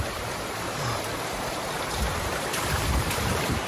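Shallow rocky mountain creek rushing steadily around a runner wading through it, with irregular low thumps in the second half.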